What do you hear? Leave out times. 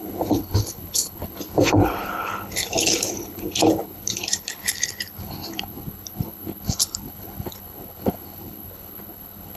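A screwdriver working the terminal screws of plastic magnetic contactors while insulated wires are bent and pushed into the terminals: irregular clicks, scrapes and rustles.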